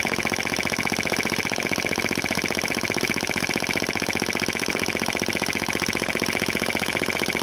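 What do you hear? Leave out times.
Brass model vacuum (flame-licker) engine running fast and steady: a rapid, even stream of ticks from its valve and mechanism, with a steady high tone running through it. It is running smoothly on new bearings and a new valve and spring.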